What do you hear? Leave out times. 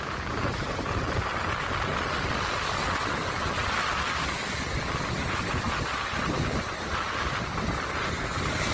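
Stormy sea surf breaking on a pebble beach, foaming water washing up over the stones, the noise swelling and ebbing with each wave. Wind buffets the microphone.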